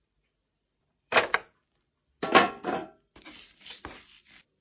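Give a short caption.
A knife cutting and scraping through a whole coral grouper on a cutting board as it is filleted and skinned. The sound comes as separate scraping strokes with short pauses between them.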